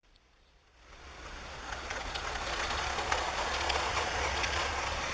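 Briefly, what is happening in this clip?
LGB garden-scale model train, an electric locomotive pulling two coaches, running along the track.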